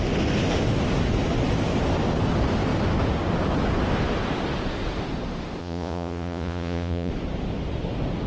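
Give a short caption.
Ocean surf breaking and washing up a sandy beach.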